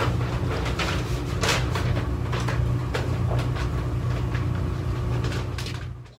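Light plastic clicks and knocks as a protein skimmer's collection cup and lid are handled on top of a saltwater aquarium, over the steady low hum of the running aquarium equipment. The sound cuts off suddenly near the end.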